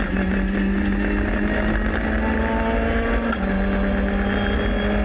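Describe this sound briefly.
Renault Clio 3 Cup's 2.0-litre four-cylinder engine heard from inside the cabin, held at high revs under hard acceleration, with a few brief dips in pitch as gears change.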